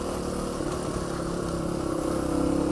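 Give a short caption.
Suzuki DR350 single-cylinder four-stroke trail bike engine running steadily under way.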